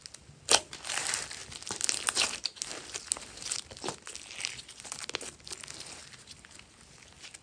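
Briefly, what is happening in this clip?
Hands squishing, poking and folding glossy slime, giving irregular sticky clicks and pops.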